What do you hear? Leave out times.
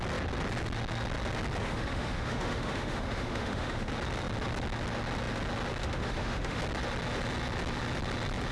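BMW K1200R Sport's inline-four engine running at a steady cruising pace, with a low engine note under heavy wind rush on the onboard microphone.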